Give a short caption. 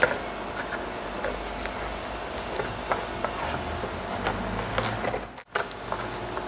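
Scissors snipping and the soft rustle of a sanitary napkin's layers being cut open and handled, a few sharp clicks over a faint steady hum.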